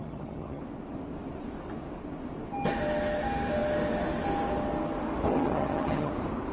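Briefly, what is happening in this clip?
Tokyo Metro 13000 series commuter train running, heard from inside the car.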